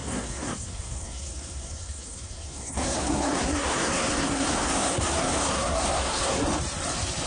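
Garden hose water running and splashing over a muddy Jeep Wrangler's frame. About three seconds in, a much louder steady hiss and spatter begins as a jet from the hose nozzle sprays hard against the fender and into the wheel well, easing a little near the end.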